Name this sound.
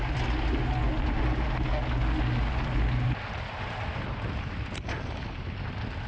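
mountain bike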